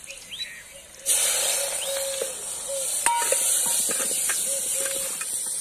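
Garlic frying in hot oil, a steady high sizzle that jumps suddenly louder about a second in. Birds chirp in the background and there are a few light clicks.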